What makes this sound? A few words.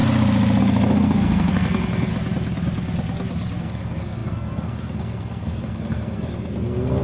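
motorcycle engine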